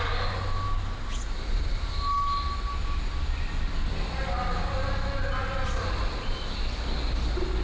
Anshuo Rd., Daren Township, Taitung County - in the morning
in the morning, Various bird tweets, traffic sound, Broadcast message sound, Chicken roar, Beside the school
Binaural recordings, Sony PCM D100+ Soundman OKM II